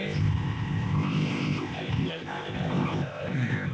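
KTM RC 200's single-cylinder engine running at low revs just after being started, as the motorcycle pulls away; voices talk over it.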